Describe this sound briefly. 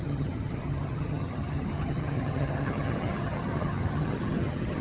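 City street traffic: a steady low rumble of passing cars and buses.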